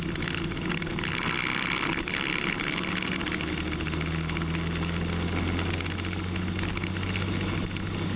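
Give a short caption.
Briggs & Stratton LO206 kart engine, a single-cylinder four-stroke, running steadily at low revs with its pitch unchanging.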